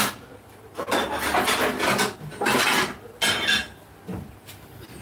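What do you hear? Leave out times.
Dishes and cutlery being handled at a kitchen counter.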